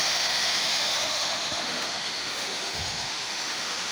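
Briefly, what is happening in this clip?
Model train running on the layout's track.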